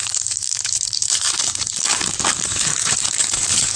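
Foil wrapper of a 2020 Topps Big League baseball card pack being torn open and crinkled by hand: a dense, continuous crackling and rustling.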